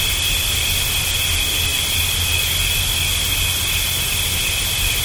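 Crickets chirping faintly in a steady, unbroken chorus, a constant high-pitched drone, with a low hum underneath.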